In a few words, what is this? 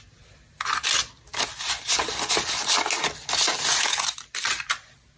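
paper money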